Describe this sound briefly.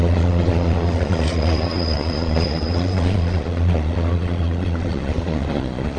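R68 subway train running along curved track into a tunnel, its wheels rumbling steadily.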